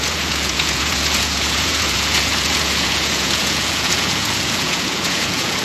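Wind buffeting the microphone outdoors: a steady rushing noise with a low rumble, and a few faint ticks.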